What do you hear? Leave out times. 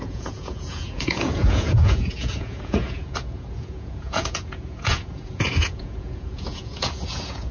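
Trading cards being handled and sleeved: soft sliding and rustling of card and plastic, with a few sharp clicks.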